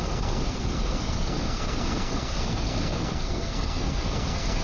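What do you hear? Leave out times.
Steady wind rushing over the camera microphone of a KTM 390 Adventure X motorcycle at road speed, with the bike's single-cylinder engine running beneath it.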